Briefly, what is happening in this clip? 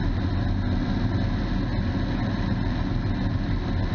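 Aeronca floatplane's engine and propeller running steadily in level cruise flight, heard from outside on the wing strut with wind rushing past.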